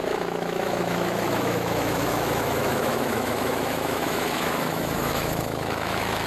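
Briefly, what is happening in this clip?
Helicopter rotor and engine running steadily.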